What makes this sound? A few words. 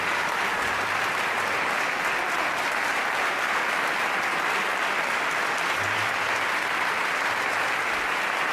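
audience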